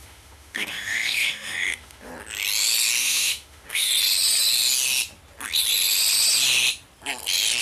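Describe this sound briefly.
Male piglet squealing loudly and repeatedly while restrained on its back and castrated, in distress.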